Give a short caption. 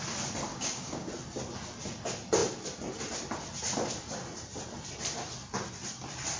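Soft, quick footfalls and scuffs of sneakers on a padded floor mat during a lateral shuffle footwork drill. The steps are faint and come in an uneven run of light taps.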